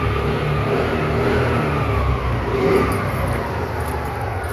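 A motor vehicle's engine running nearby, a low rumble with a slowly falling pitch that fades toward the end.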